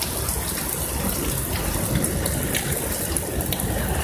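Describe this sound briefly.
Heavy thunderstorm downpour: steady rain pouring, with water gushing and running off on the flooded street, and scattered sharp ticks of drops striking close by.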